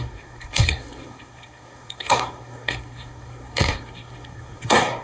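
N-scale snap-switch turnout actuators firing from a capacitive-discharge circuit as a push-button controller is pressed, giving about six sharp clicks spread unevenly a second or so apart. With the third capacitor back in, the turnouts are throwing reliably each time.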